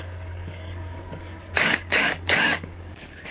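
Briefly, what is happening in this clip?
Sandpaper rasping by hand along a wooden hatchet handle in quick strokes: a loud, scratchy hiss in long runs with short pauses.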